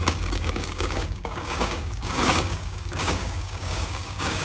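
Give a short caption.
Plastic packaging bag crinkling and rustling in irregular swells as it is handled and opened to take out a garment.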